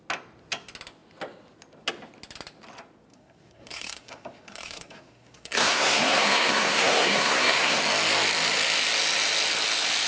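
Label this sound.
power ratchet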